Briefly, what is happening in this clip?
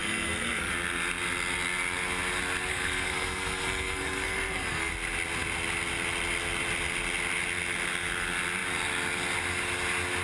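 Suzuki motorcycle's engine pulling at speed, heard from on the bike with wind rushing over the microphone.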